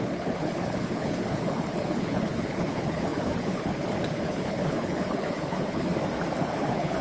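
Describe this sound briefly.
Shallow rocky stream running steadily, an even rush of water over stones.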